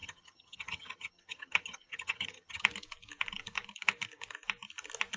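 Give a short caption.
Fast typing on a 60% mechanical keyboard with lubed Gateron Yellow linear switches, PBT keycaps and a foam layer in the Tofu60 case.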